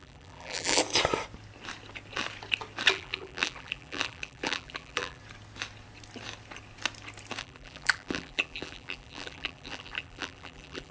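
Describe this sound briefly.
Close-miked chewing of curry rice and kimchi: wet mouth clicks and crunching run throughout.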